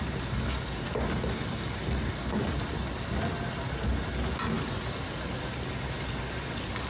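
Thick tomato sauce with potatoes sizzling and bubbling in a metal pot while a wooden spatula stirs it, knocking against the pot several times, loudest about four seconds in.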